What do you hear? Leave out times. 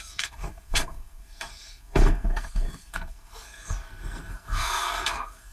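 A heavy 100 Ah AGM battery being handled and set down into a plywood battery compartment.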